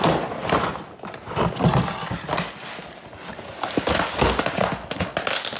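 Cardboard and plastic toy packaging being handled and pulled open: irregular clicks, crackles and rustles, coming thicker and sharper in the second half.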